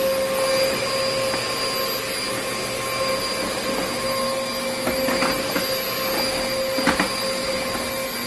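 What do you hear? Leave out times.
Vacuum cleaner running steadily, a high motor whine over rushing airflow, with a few faint clicks.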